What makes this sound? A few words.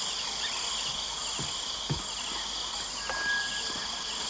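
insects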